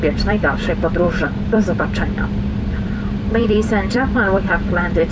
Binaural recording of Embraer 170's landing in Sankt-Petersburg.
recorded with Soundman OKM + Sony D100
sound posted by Katarzyna Trzeciak
Северо-Западный федеральный округ, Россия, 4 September